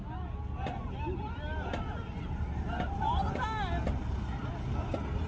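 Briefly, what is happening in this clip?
Parade street sound: a steady low rumble of vehicle engines under the voices of people along the route.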